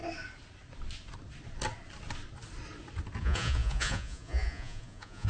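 A plastic pry tool working along the seam of a laptop's aluminium bottom case, with irregular sharp clicks and taps as the case is levered apart. Several low handling thuds come in the second half.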